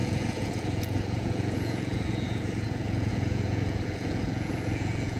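Steady low outdoor rumble with no distinct events, of the kind made by wind on the microphone or distant road traffic.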